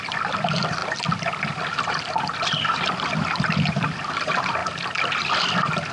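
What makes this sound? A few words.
kayak paddle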